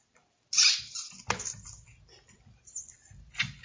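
A plastic zip-top bag of juice crinkling and rustling as it is handled and tilted, in a few short irregular bursts with a couple of sharp clicks.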